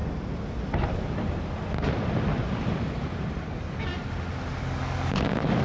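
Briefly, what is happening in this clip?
Fireworks shells bursting over the sea.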